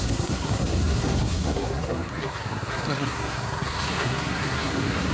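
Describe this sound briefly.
A motor vehicle heard from on board while moving.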